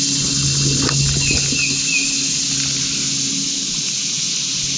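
A spinning reel is cast and cranked. About a second in there is a single sharp click, the bail snapping shut, over a steady high hiss and low hum of outdoor background. A few short chirps, likely a bird, follow about two seconds in.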